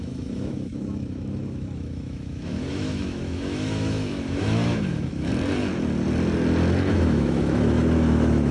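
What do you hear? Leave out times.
Saito 125a four-stroke glow engine of a radio-controlled Christen Eagle II biplane, turning a 16x6 prop, running at low throttle as the model lands and taxis in. It grows louder as the plane nears.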